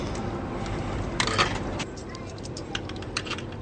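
Coins clinking as they are fed into a drink vending machine's coin slot: a cluster of sharp clicks about one and a half seconds in, then lighter clicks near the end, over a steady low hum.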